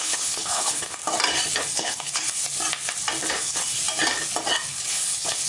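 A spoon stirring and scraping chopped tomato, onion and spices around the bottom of a pressure cooker as they fry. The oil sizzles steadily under frequent scrapes and clicks of the spoon on the metal.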